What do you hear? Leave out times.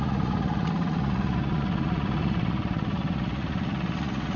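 Yanmar two-wheel hand tractor's single-cylinder diesel engine running steadily while plowing a flooded rice paddy.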